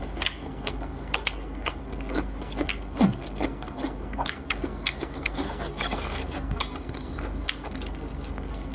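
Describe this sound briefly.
Two people eating rice and chicken curry by hand: chewing and biting with many small wet clicks, over a steady low hum.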